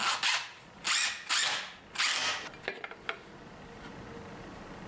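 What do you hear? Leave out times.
Cordless drill boring into a wood block.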